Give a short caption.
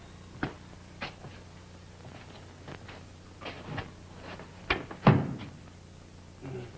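A handful of scattered wooden knocks and thumps.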